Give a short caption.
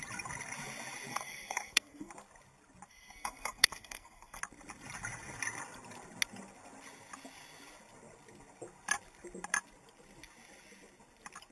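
Scuba diver breathing through a regulator underwater.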